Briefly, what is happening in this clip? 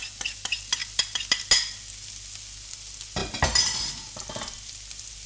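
Diced onion and garlic frying in hot meatball fat in a frying pan. A quick run of crackling pops comes as the garlic is tipped in.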